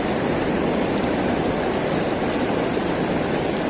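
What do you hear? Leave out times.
Fast river water rushing steadily over a weir and around a person wading in the current, a constant unbroken wash.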